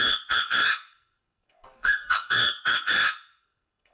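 Chinese francolin calling: loud phrases of five or six short, harsh, ringing notes. One phrase ends just after the start, a full phrase follows after a pause of about a second, and the next begins near the end.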